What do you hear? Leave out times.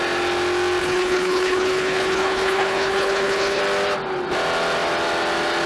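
Onboard sound of a Spec Corvette race car's V8 at high revs under full throttle, its note climbing slowly.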